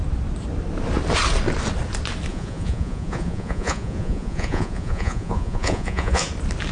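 A Seizmik soft UTV door being handled and held in place, its clear vinyl window and fabric crinkling and rustling, with scattered small clicks. The loudest crinkle comes about a second in.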